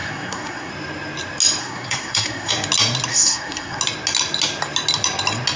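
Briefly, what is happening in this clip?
Kitchen utensils and a container clinking and tapping against a metal cooking pan.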